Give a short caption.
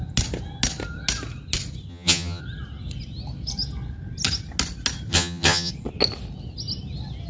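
A heavy knife chopping striped catfish on a wooden chopping board.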